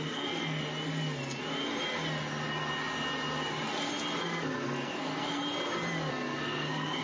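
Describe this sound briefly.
Vacuum cleaner running on carpet.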